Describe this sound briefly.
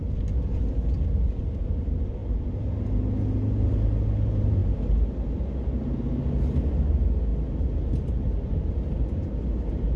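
A car driving along town streets, heard from inside the cabin: a steady low rumble of engine and road noise.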